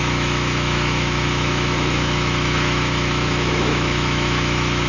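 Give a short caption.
Pressure washer's engine running steadily, with the hiss of its high-pressure water jet spraying across brick pavers.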